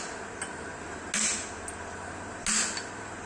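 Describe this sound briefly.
Sharp hammer strikes on metal parts of a diesel engine block being assembled.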